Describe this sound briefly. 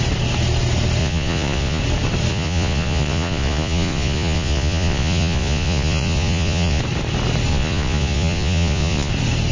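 Motorcycle engine running steadily while riding, with a constant hiss of wind and road noise.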